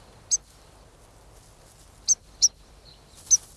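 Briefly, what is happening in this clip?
Shrike mimicking the European goldfinch's contact call.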